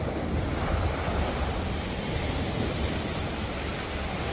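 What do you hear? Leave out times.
Sea waves surging up a beach and washing back, rising and falling in slow swells with three bigger surges. A low rumble of wind on the microphone runs under it.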